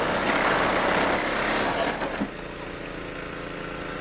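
An engine running steadily. A louder rushing noise on top of it drops away about two seconds in, leaving the even engine hum.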